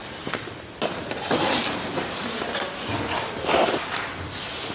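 Footsteps on rough, debris-strewn ground: irregular scuffs and crunches, with a sharp click about a second in and another near the middle.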